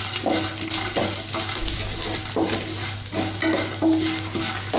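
A wooden spatula stirring and scraping a tempering of dal, peanuts and cashews in a nonstick frying pan, with light sizzling of the oil, in a quick irregular series of strokes. The dal is being roasted until it turns reddish.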